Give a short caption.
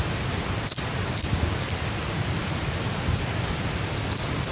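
Guinea pig chewing salad greens.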